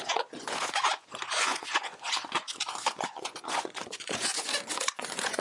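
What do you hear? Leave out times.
Yellow 260 latex modelling balloon squeaking and rubbing as it is twisted and worked into small bubbles, an unbroken run of irregular squeaks and rubs with brief pauses between twists.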